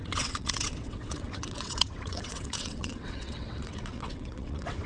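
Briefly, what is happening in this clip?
A fish being unhooked with pliers: a few short rustles and clicks over a steady low rumble.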